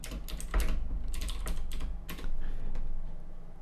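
Typing on a computer keyboard: a quick run of separate keystroke clicks that thins out near the end.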